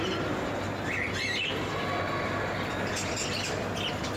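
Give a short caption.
Caged budgerigars chirping: short scattered chirps.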